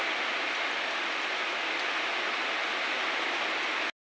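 Heavy downpour falling on plants and flooded ground, a dense, even hiss. It cuts off abruptly about four seconds in.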